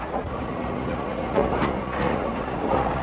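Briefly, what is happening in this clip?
Steam locomotive at a standstill: a steady hiss of steam with scattered clanks and knocks.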